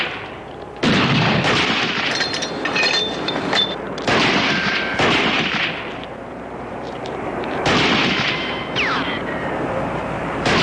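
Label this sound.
rifle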